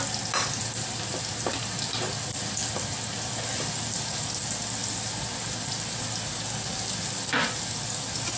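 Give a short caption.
Julienned ginger sizzling in hot oil in a frying pan, stirred with a wooden spoon that scrapes and knocks against the pan.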